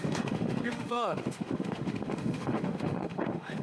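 Voices in the cab of a 1951 International truck, over the low rumble and rattling of the vehicle, with short knocks throughout.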